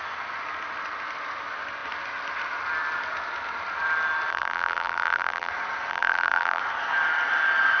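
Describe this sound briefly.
Model trains running, heard from a camera riding on one of them.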